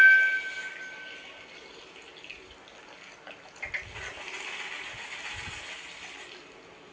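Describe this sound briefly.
A rushing, hissing noise in two swells.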